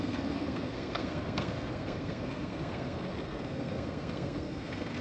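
Honda CB550K air-cooled inline-four, on Mikuni VM34 carburetors, coming off the throttle after a hard run. Its steady high-rev note drops away just after the start, and the engine settles back toward idle while the bike rolls on.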